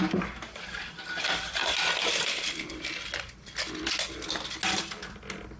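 Steel tape measure being handled on a wooden board: the metal blade rattles and scrapes as it is pulled out and moved across the board, with scattered clicks and taps. The busiest stretch comes about one and a half seconds in, and there is a sharp tap about four and a half seconds in.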